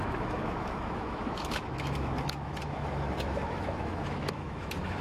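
Steady noise of a vehicle engine running, with a low hum that comes in about two seconds in and a few faint clicks.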